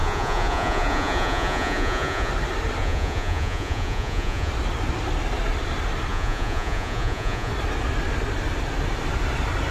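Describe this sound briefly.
Locomotive passing at speed with a long container freight train.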